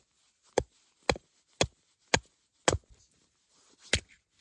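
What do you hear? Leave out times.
Wood being chopped.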